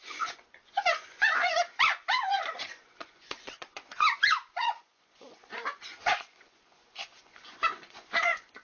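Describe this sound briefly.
Small dog making un-doglike screeching, squealing and growling noises while a hand wrestles with it: strings of short, high calls that bend up and down in pitch, broken by brief pauses.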